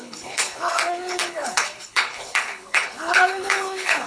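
Steady rhythmic hand clapping, about two and a half claps a second, with a voice calling out short drawn-out sounds between the claps.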